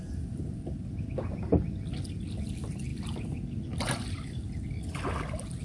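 Water splashing and trickling around a small boat, a few brief splashes standing out over a steady low background rumble.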